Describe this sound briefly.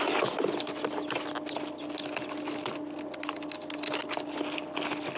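Handling noise from a child's car seat being taken apart: rustling fabric and an irregular clatter of clicks and rattles from its plastic shell and metal buckles and straps, over a steady low hum.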